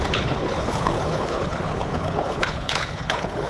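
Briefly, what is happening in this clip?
Skateboard wheels rolling over stone paving, broken by sharp clacks of tail pops, landings and the board striking granite ledges, repeated over several tricks. There are longer stretches of scraping as the board slides along the ledges.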